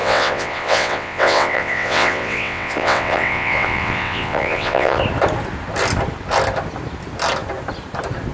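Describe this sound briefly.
Irregular clicking and rattling of a hand tool and screws as the grille's fastening screws are tightened from under the hood.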